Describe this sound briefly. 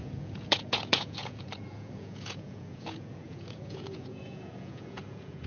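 Fingers handling a small cardboard candy box.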